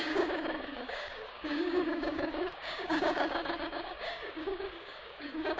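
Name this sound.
laughter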